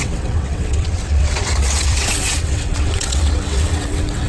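Dry banana leaf and banana-fibre string rustling and crackling as the strings are wound and tied around a banana-leaf ring, in scattered short crackles that cluster in the middle.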